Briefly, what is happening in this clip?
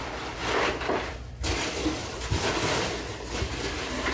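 Unpacking a cardboard box: rustling of the box and its packing with clunks and clinks as the containers of epoxy are lifted out and set on a counter.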